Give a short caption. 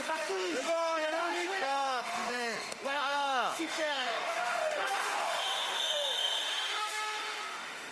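A handball bouncing on a wooden sports-hall floor as it is dribbled and played, the knocks echoing in the hall.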